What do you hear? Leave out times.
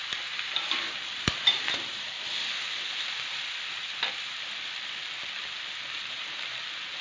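Stir-fry of green beans, tempeh and squid sizzling steadily in a metal wok.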